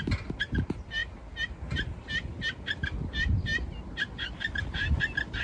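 An animal calling in short high notes, repeated several times a second and coming faster about two-thirds of the way through, with low rumbles underneath.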